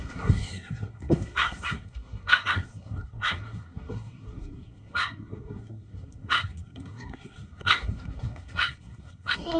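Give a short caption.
A dog barking: about a dozen short, separate barks spaced irregularly.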